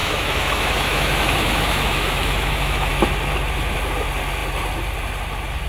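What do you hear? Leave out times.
Ram 2500's 6.4-litre HEMI V8 pulling the truck through a muddy, water-filled track.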